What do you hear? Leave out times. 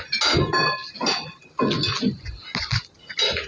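Metal clinking and clanking: a quick, uneven run of short ringing strikes, metal on metal.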